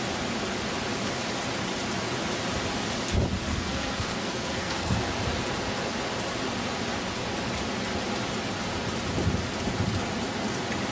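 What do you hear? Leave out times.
Hurricane wind and driving rain.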